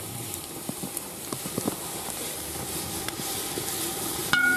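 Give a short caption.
Wood fire crackling and hissing in an open fire pit under a cast iron cauldron of stew, with scattered sharp pops.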